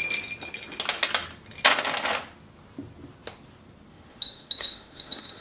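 Almonds poured from a measuring cup into a roasting pan: a ringing clink as the cup strikes, a short rattle of nuts about two seconds in, then more clinks with a ringing tone near the end.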